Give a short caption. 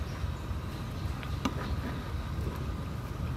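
A pot of sour shrimp soup simmering, bubbling faintly.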